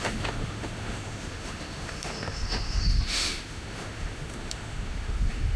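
Outdoor ambience dominated by a low rumble of wind on the microphone, with a few faint clicks and a short, thin high chirp a few seconds in.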